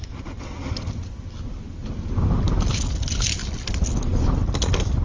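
Wind buffeting the microphone in a low rumble that grows louder about one and a half seconds in, with scraping and rustling of handling close by and a few sharp clicks near the end.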